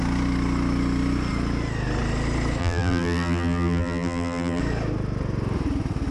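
Engine-swapped Poulan riding lawn mower's engine running hard at steady revs, its pitch dipping and recovering about two to three seconds in. About five seconds in it turns choppy and uneven.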